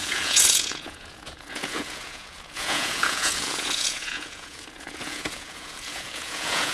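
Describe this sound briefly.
Large foam sponges soaked in soapy detergent water squeezed and kneaded by hand, over and over.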